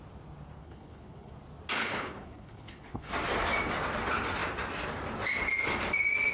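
Overhead sectional garage door being pushed open by hand: a sharp clunk about one and a half seconds in, then the door rolling up its tracks with a steady rumble and short high squeaks from the rollers.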